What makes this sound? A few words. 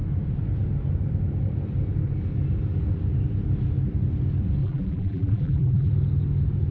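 rumble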